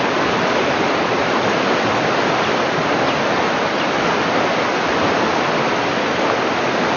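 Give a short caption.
Fast-flowing river rushing steadily over rocky rapids.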